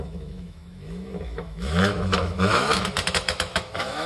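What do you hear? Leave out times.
VW Golf GTI's turbocharged four-cylinder engine blipped through a custom straight-through exhaust with braided pipes, revs rising and falling several times with pops and crackles between the blips.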